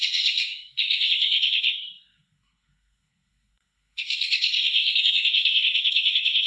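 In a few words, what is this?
songbird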